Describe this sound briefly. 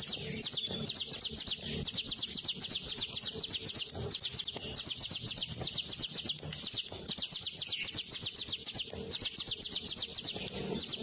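Caged ciblek gunung, a prinia kept as a songbird, singing a long, unbroken rolling trill of very fast, high-pitched notes.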